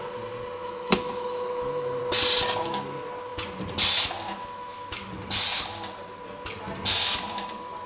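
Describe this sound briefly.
Automatic plastic-zipper gapping and stripping machine running, with a steady hum throughout.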